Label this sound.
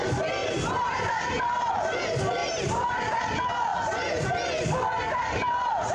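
crowd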